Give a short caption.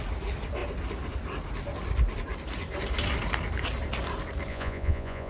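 A dog panting faintly.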